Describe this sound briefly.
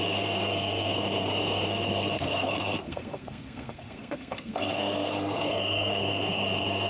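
Bench drill press running with a steady hum and high whine as the bit drills through a steel knife blank.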